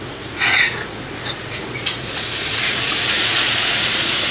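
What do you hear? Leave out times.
Dog lapping milk from a glass bowl: a few short wet licks and taps against the glass.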